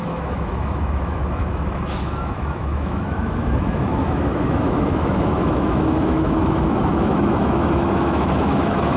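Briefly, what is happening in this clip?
Front-loader garbage truck's diesel engine pulling away and driving.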